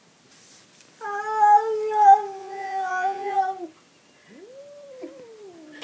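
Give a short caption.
Domestic cat yowling in long, drawn-out caterwauls: two loud held calls with fainter rising-and-falling ones between and after, the last sliding down in pitch. It is the sound of an upset cat confronting another cat it has found hiding. A single sharp click comes between the two loud calls.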